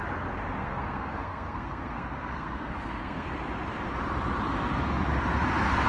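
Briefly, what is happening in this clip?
Norwegian Boeing 737-800's CFM56 jet engines on final approach, passing low overhead.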